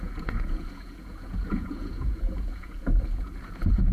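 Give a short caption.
Water rushing and splashing against the hull and float of a wa'apa outrigger canoe under sail in choppy sea, coming in irregular surges as it meets the waves, with wind buffeting the microphone.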